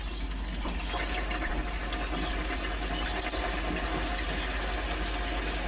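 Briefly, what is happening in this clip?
Spring rolls deep-frying in hot oil in a pot, the oil sizzling and bubbling steadily with fine crackles.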